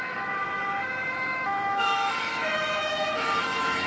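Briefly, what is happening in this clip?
Several German two-tone emergency-vehicle sirens (Martinshorn) sounding at once, each stepping back and forth between two pitches at its own pace.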